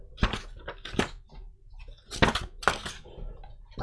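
Paper pages of a hardcover book being turned and handled: several short, crisp rustles at uneven intervals.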